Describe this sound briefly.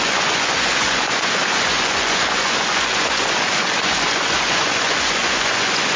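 Steady rain falling: an even hiss dotted with many single drops striking.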